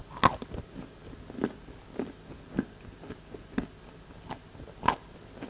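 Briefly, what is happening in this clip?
Edible clay bitten and chewed close to an earphone microphone.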